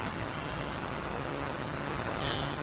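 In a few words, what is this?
traffic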